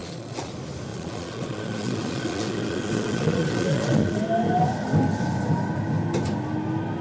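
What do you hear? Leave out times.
JR West 521 series electric train with a Toshiba IGBT-VVVF inverter pulling away from a stop. The motor whine rises in pitch and loudness as the train gathers speed.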